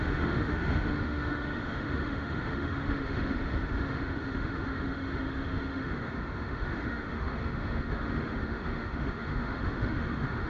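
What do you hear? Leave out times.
Kawasaki Ninja 300's parallel-twin engine under way with wind rushing over the camera microphone.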